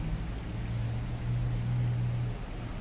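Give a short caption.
Steady rain falling, an even hiss of many drops.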